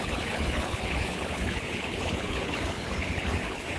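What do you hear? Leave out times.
Steady hiss of running water, with a light flutter of wind on the microphone underneath.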